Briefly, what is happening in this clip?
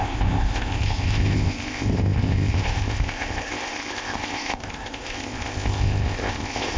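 Mountain bike rolling over rocky singletrack: a constant rumble of tyres and wind buffeting the bike-mounted camera's microphone, with rattles and ticks from the bike.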